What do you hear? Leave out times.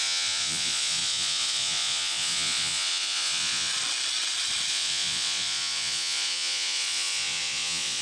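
Handheld electric stone cutter running and cutting into a stone slab, a steady high whine.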